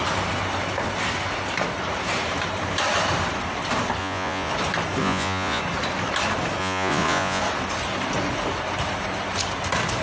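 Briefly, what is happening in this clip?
Automated LED panel light assembly machinery running.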